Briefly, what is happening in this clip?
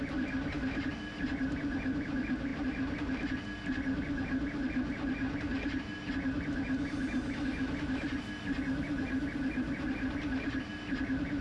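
Creality K1C 3D printer printing at high speed: stepper motors and cooling fans running steadily as the print head races back and forth.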